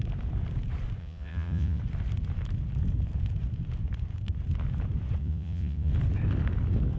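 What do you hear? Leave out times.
Wind buffeting the microphone in gusts, rising and falling, over a small twig fire crackling with scattered sharp pops.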